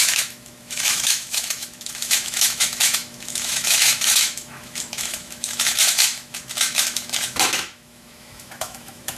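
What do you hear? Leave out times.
A plastic 3x3 speedcube being turned by hand.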